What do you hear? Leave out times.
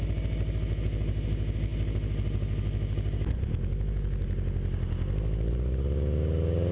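Exhaust note of a 2011 Subaru WRX's turbocharged flat-four through a Perrin cat-back exhaust with the stock downpipe, heard at the tailpipes while driving.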